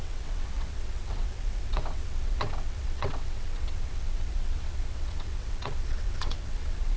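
Computer keyboard keys pressed one at a time: about six or seven separate, irregularly spaced clicks between about one and a half and six and a half seconds in, as a password is typed. A steady low hum runs underneath.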